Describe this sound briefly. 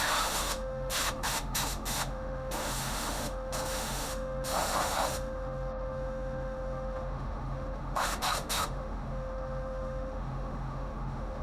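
Compressed-air paint spray gun hissing in a series of short bursts as the trigger is pulled and released.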